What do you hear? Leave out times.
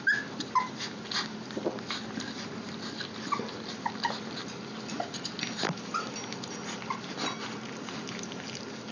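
Brittany puppies eating soft food from a stainless steel pan.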